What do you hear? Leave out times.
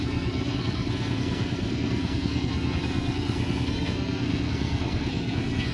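Large vertical band sawmill running steadily with no log in the cut: an even machine drone with a low hum, and a few faint knocks.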